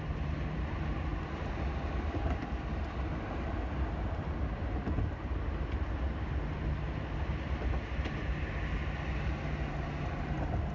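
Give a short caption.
Steady road noise inside a car's cabin at highway speed: tyre and engine hum with a steady low drone.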